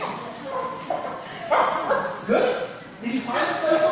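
A person imitating a chicken: a string of about six short clucking calls that bend in pitch.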